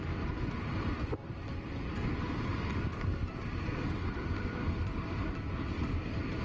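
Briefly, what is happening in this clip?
Steady wind buffeting the microphone of a camera on a banana boat towed at speed, mixed with water rushing and spraying along the inflatable tube.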